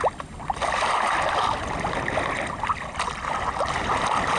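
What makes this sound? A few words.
boat wake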